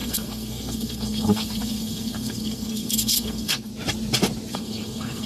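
Breaded chicken drumsticks frying in shallow oil: a soft sizzle broken by scattered crackles and pops, several sharp ones clustering about three to four seconds in, over a steady low hum.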